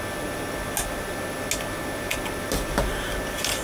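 A handful of small, sharp clicks and ticks from a rubber band being worked onto the drive pulleys of a minidisc deck's disc mechanism, standing in for its snapped belt.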